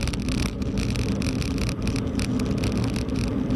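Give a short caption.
Mountain bike riding over a dirt road, heard from a camera mounted on the bike: a loud, steady rumble of tyres on the rough surface with frequent small rattles and knocks.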